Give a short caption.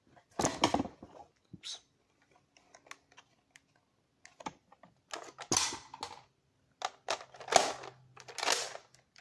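Nerf Modulus Tri-Strike blaster being primed and fired over and over: sharp plastic clacks of the priming slide and the snap of the spring-plunger shots.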